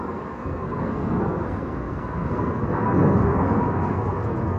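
Jet engines of a large twin-engine widebody airliner climbing out after takeoff: a broad engine rumble that builds over the first three seconds and stays loud, with a faint steady whine running through it.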